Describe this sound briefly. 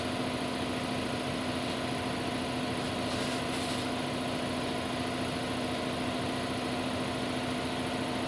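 A motor or engine running steadily: a constant drone with a strong low hum and several steady overtones, unchanging, with a few faint ticks.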